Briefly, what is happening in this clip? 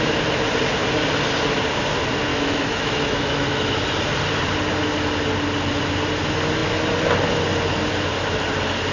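Heavy mining machinery running steadily: an electric mining shovel digging and loading coal into haul trucks, with the trucks' diesel engines running. A few tones shift slightly in pitch.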